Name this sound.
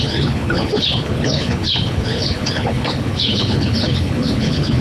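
birds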